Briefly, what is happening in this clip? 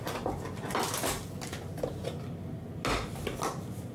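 Plastic shrink wrap, cardboard and foil card packs crinkling, rustling and tearing as a sealed hobby box of trading cards is unwrapped, opened and its packs pulled out and torn open.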